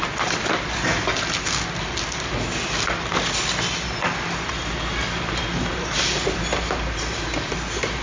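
Cardboard packaging being handled: the inner cardboard tray lifted out of a box and the box set down on a table, with scattered knocks, taps and scraping, the sharpest about half a second in and again around three and four seconds in.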